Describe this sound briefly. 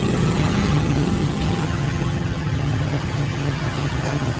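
Bánh xèo batter sizzling as it fries in small black pans over gas burners, with occasional sharp clinks of metal utensils.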